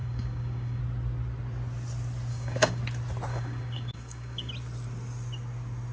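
A few faint, short peeps from baby chicks over a steady low hum, with a single sharp click about halfway through.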